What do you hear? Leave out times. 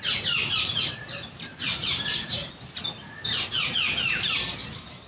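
Birds chirping.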